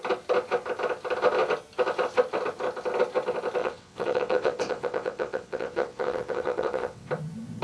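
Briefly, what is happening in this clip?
Hand-cranked mutoscope turning its reel of Polaroid photos.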